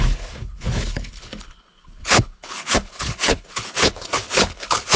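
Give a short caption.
Shovel with a wooden handle and metal blade scraping and scooping through packed snow in a run of short, irregular strokes.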